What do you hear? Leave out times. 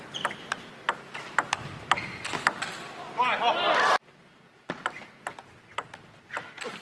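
Table tennis ball struck back and forth in fast rallies: a string of sharp, irregular clicks of the ball off rubber-faced rackets and the table.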